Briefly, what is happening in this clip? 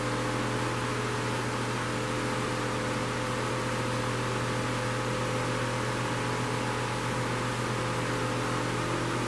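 Steady machine hum with a constant hiss, unchanging in level throughout.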